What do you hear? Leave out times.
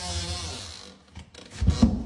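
Drywall taping tools working on walls and ceiling joints: an automatic taper running paper tape along a joint and a blade cutting across tape. The result is rubbing and scraping with a wavering whir, in several separate stretches broken by abrupt cuts.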